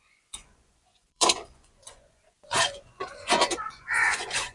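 Hands kneading soft flour dough in a stainless steel bowl, with sharp clicks and knocks from the metal bowl. In the second half several short animal calls sound over the kneading.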